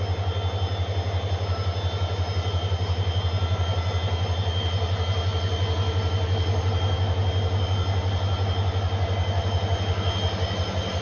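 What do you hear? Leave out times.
Diesel-electric locomotive of an intercity passenger train running under power as it passes close by and accelerates.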